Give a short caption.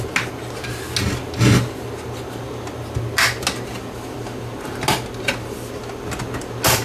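Scattered clicks, knocks and rustles of a cassette deck's parts and wiring being handled and fitted into its metal chassis.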